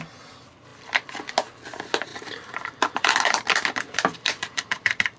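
Foil pouch of frosting mix crinkling and crackling in the hands as it is opened and its powder shaken out into a small bowl. The crackles start sparse and grow dense about halfway through.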